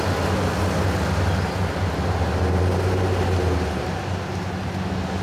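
Ambulance engine running as it drives away: a steady low hum that swells about three seconds in, then fades.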